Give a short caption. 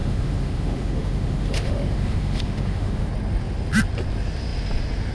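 Steady low rumble of street traffic and a car at the curb, with scattered sharp clicks and rustles of gloved hands handling a wallet, ID cards and cash on a car hood.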